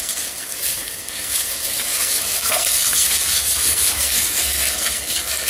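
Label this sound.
water splashing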